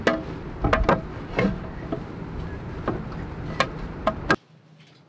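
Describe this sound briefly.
Sharp metallic clicks and knocks as a black metal-rod table frame is fitted together with wooden planks, over a steady low rumble.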